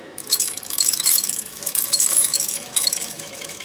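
Coins being fed into a railway ticket machine's coin slot, clinking and rattling down through the coin mechanism as a rapid run of metallic clinks that lasts about two and a half seconds.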